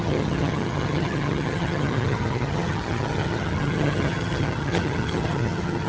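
A machine running with a steady hum, and a few knocks near the end.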